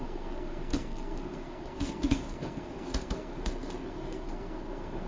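Computer keyboard keys clicking in a few irregular, scattered keystrokes while code is entered in a text editor, over a steady low hum.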